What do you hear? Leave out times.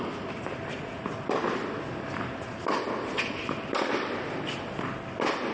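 Tennis rally on an indoor hard court.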